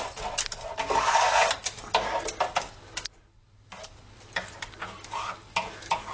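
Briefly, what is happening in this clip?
A homemade 95 cm cat exercise wheel turning as a cat runs in it.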